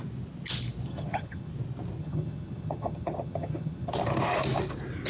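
Hands opening a sealed cardboard trading-card box: a sharp click about half a second in, a few light taps, then a rustle of wrapping and cardboard near the end.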